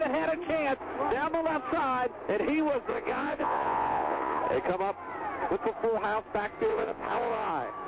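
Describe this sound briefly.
Voices talking throughout, with no pause.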